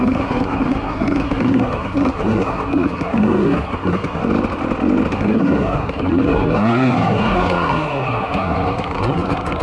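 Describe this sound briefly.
300 cc two-stroke enduro motorcycle ridden on gravel, heard from the bike itself: the engine revs up and drops back again and again as the rider works the throttle, with wind and rattle on the microphone.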